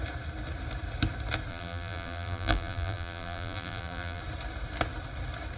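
Small fountain fireworks burning in a fireplace: a steady faint hiss with scattered crackles and a few sharp pops, the loudest a little before halfway.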